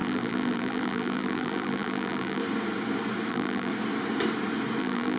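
TIG welding rig running: a steady hum, with a single tick about four seconds in.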